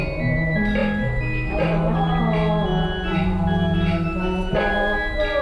馬崗漁村, New Taipei City - Funeral sounds
Funeral sounds, Small fishing village, Traffic Sound, Very hot weather
Sony PCM D50+ Soundman OKM II
New Taipei City, Taiwan